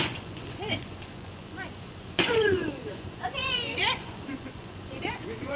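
A stick striking a hanging piñata twice, two sharp whacks about two seconds apart, among the voices of children and adults.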